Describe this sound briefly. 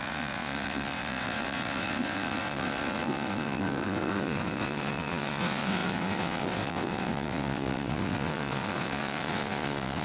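Class 153 diesel multiple unit running under power as it moves through the station.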